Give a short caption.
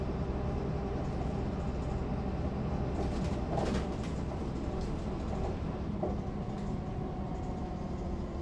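MAN NL202 city bus's D08 diesel engine idling steadily, heard from inside the passenger cabin, its pitch wavering slightly.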